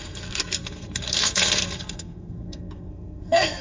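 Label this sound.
plastic wrapper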